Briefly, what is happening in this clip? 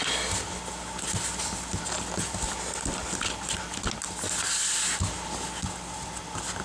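Paper and cardstock being handled and pressed down on a cutting mat: light taps, crinkles and rustles.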